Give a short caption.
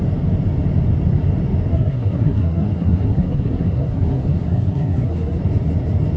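Steady low rumble inside a stationary car's cabin.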